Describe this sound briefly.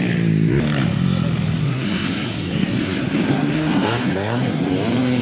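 Several motocross dirt bike engines revving hard while racing, their pitch repeatedly rising and falling as the bikes accelerate and ease off.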